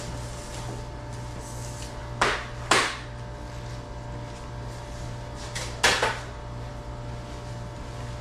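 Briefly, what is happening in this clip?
A steady low machine hum runs throughout.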